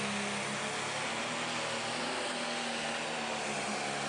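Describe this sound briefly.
John Deere pro stock pulling tractor's diesel engine running flat out as it drags the weight-transfer sled.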